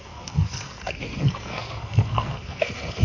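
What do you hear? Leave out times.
Wind buffeting the microphone over choppy waves splashing against a touring kayak's bow.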